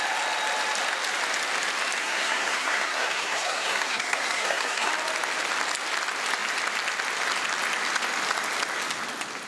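A large audience applauding steadily, dying away near the end.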